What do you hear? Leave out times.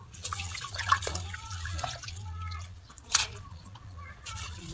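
Water dripping from a wet woven bamboo sticky-rice steaming basket into the pot of water below it.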